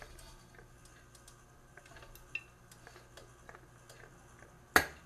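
Cooking oil being poured into a hot nonstick wok: faint, scattered light ticks, and one sharp click about five seconds in.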